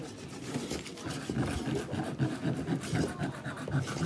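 Hand tools rasping on wood in quick, uneven back-and-forth strokes.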